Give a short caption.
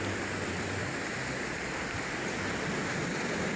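Steady seaside ambience: wind on the microphone mixed with the soft wash of calm surf, swelling gently now and then.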